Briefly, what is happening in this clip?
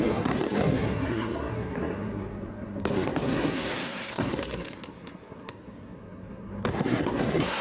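Weco 'Golden Phoenix' fireworks battery firing.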